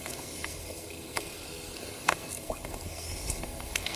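Low steady rumble with a faint hum, the background of a boat on the water, broken by a few short light clicks and taps from handling the fish and tape measure.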